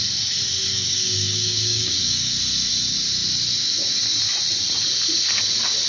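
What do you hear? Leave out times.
Steady high-pitched chirring of insects, with a few faint clicks.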